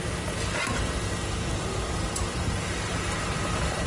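A metal spatula working on an iron griddle, with a sharp clink about a second in and a fainter one a little later, over a steady low rumble.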